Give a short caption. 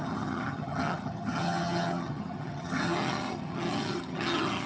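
Lifted mud truck's engine revving hard, its pitch rising and falling over and over as the throttle is worked through the jumps.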